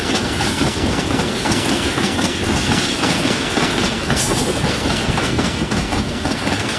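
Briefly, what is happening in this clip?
Class 232 'Ludmilla' diesel locomotive sounding a long horn blast.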